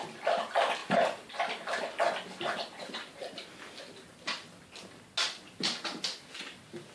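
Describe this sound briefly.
Goldador puppies scrambling and play-fighting on plastic-covered bedding: rustling and scratching of paws and claws.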